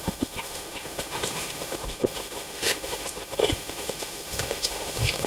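Close-up mukbang eating sounds: soft wet chewing and mouth smacks as soft egg yolks in chili sauce are eaten from a spoon, with one sharp click about one and a half seconds in.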